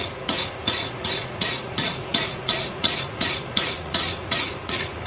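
Steel wire brush scrubbed back and forth over flux-core (gasless MIG) weld beads on steel plate, about four scraping strokes a second, clearing off the flux slag.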